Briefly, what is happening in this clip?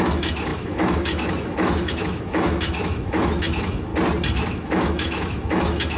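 TW13B-4S bolt former, a cold-heading machine, running in production forming M8 carriage bolts.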